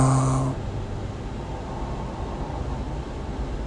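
A man's held hesitation sound ('euh'), one steady pitch fading out under a second in, then faint steady background hiss.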